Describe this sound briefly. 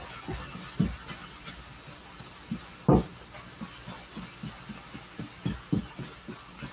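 A spatula knocks and scrapes in a small nonstick frying pan as scrambled eggs are stirred and broken up. It makes soft, irregular taps.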